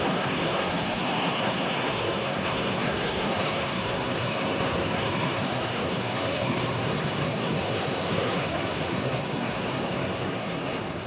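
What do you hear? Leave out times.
Boeing 737-800's twin CFM56-7B turbofans at taxi power.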